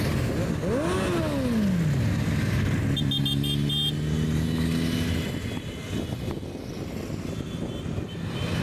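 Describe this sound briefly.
Motor vehicles of a convoy going by one after another, their engines running and revving in turn.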